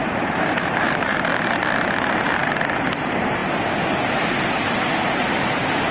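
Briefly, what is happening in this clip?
River in flood rushing past: a steady, loud noise of fast, choppy water.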